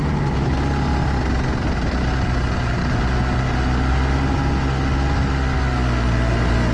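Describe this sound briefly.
Rotax Max 125cc two-stroke kart engine running at racing speed, heard from the driver's seat.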